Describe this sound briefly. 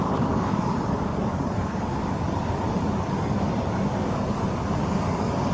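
Road traffic: a run of passing vehicles, the noise swelling and fading in slow waves, with about four louder passes.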